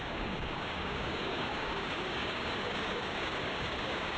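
Steady, even rush of flowing water at a natural hot spring.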